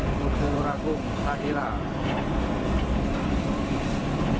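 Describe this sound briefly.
Bus engines and road noise at highway speed heard from inside a following bus's cabin: a steady low rumble that includes the growling ('ngorok') aftermarket exhaust of the bus just ahead.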